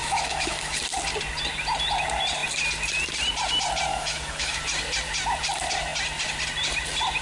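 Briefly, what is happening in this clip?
Birds calling.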